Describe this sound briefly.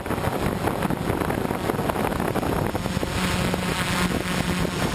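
A quadcopter's brushless motors and 9-inch props humming in flight, the pitch rising and falling now and then with throttle, over a steady rush of air.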